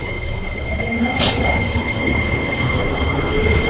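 Nagoya Municipal Subway N3000-series train's Toyo IGBT-VVVF inverter and traction motors whining, the tones slowly rising in pitch as the train pulls away and gathers speed, over a low rumble and a steady high tone. A single sharp click about one and a half seconds in.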